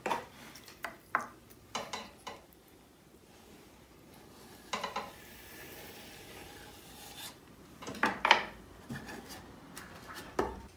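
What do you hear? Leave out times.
A tool and fingers scraping and rubbing wet clay on a potter's wheel, a few short rasping strokes at irregular intervals.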